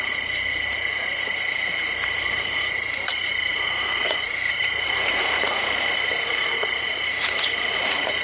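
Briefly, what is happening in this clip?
Crickets and other night insects chirring in a steady high-pitched drone.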